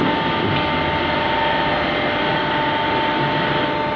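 Tea steaming machine running: a steady hiss of steam with a constant whine over it, as loose pu-erh tea in a metal cylinder is steamed soft for pressing into a cake.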